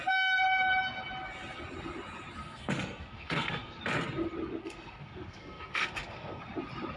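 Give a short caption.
BTPN tank wagons of a goods train rolling past, with a steady high tone running underneath.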